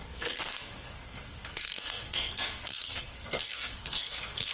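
Adjustable wrench working the steel mounting nuts and bolts of a mini-bike engine loose: a run of irregular metallic clicks and scrapes, in clusters from about two seconds in, as the wrench is turned and reset on the nut.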